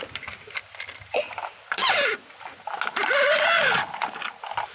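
Scattered light clicks and knocks of small plastic toy cars on a wooden plank, with a sharp cry about two seconds in whose pitch falls quickly, and a longer pitched call that rises and falls about a second later.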